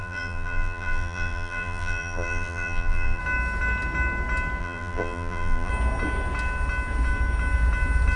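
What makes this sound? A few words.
crossing bell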